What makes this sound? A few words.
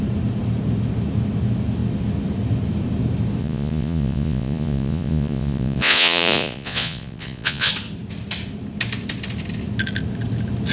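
rifle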